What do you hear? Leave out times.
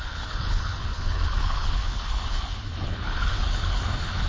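Wind buffeting an action camera's microphone while skiing downhill: a steady low rumble over a continuous hiss of skis sliding on snow.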